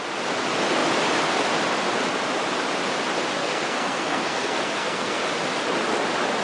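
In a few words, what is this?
river rapids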